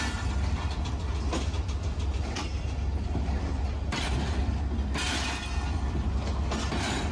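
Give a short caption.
Coupled passenger coaches of a Pakistan Railways train rolling slowly past on the platform track.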